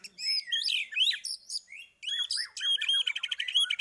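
White-rumped shama (murai batu) singing: a fast, varied run of whistles and clicks, then, about two seconds in, a rapid string of short falling notes, about five a second.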